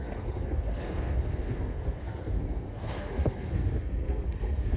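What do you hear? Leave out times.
Wind buffeting the microphone over a choppy sea.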